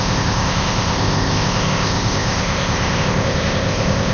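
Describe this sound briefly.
Gas-engine pressure washer running steadily under load, with the hiss of its high-pressure water jet spraying onto wooden deck stairs.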